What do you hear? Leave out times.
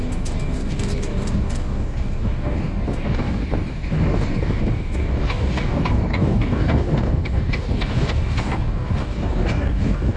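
Steady low rumble of a small fishing boat under way, with wind buffeting the microphone. Scattered light clicks and rattles come from the longline gear being handled at the reel.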